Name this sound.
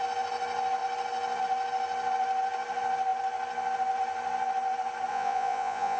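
stand mixer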